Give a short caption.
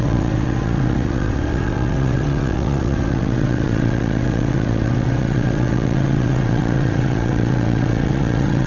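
ATV engine running steadily at trail speed, its pitch dipping and rising slightly a few times as the throttle eases and opens.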